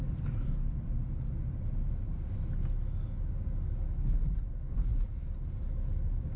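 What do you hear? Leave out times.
Car being driven: steady low engine and road rumble, with scattered knocks and clicks.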